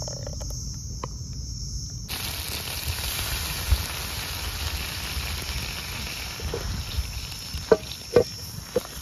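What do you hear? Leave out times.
Crickets chirping in a steady, high-pitched drone, with scattered small clinks and taps of cooking utensils.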